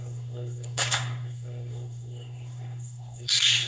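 Dog-training clicker marking a puppy's sit: a sharp double click about a second in and a louder double click near the end, as the puppy settles into the sit. A steady low hum runs underneath.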